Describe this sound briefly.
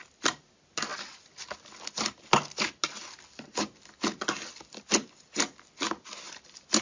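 Hands squeezing, kneading and pressing slime, which gives off quick runs of sticky clicks and pops. The takes are separated by a few brief silent breaks.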